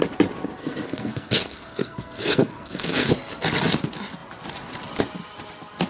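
Black tape being peeled and ripped off a cardboard box in several short tearing pulls, with cardboard rustling and a sharp click about four and a half seconds in.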